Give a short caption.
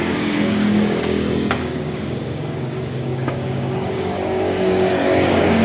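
A motor vehicle engine running.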